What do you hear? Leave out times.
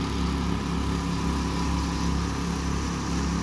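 Several walk-behind power trowels (concrete "helicopters") with small petrol engines running steadily as they float fresh concrete, one close by.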